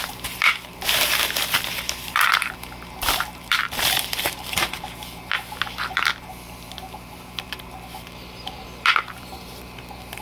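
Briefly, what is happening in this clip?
Plastic mailer bag and bubble wrap crinkling in bursts as an action figure is pulled out.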